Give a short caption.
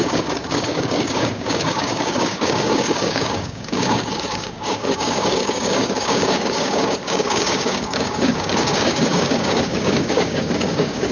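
A small rescue boat's outboard motor running as the boat breaks through inch-thick ice, with continuous crackling and crunching of the breaking ice.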